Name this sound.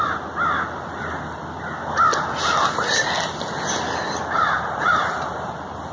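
animal call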